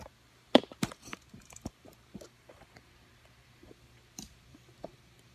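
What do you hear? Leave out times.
Clicks and taps of a phone being handled and set in place.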